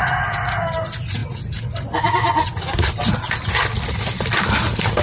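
Goat kid bleating: one long bleat of about a second and a half, then a shorter one a second later, followed by scattered light clicks and knocks of handling.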